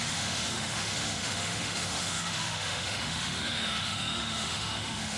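Engines of several demolition-derby pickup trucks running loudly together as they drive around the dirt arena.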